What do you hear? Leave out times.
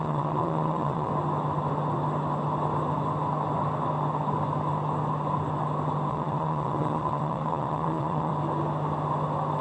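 Aquarium equipment running: a steady low hum under an even hiss.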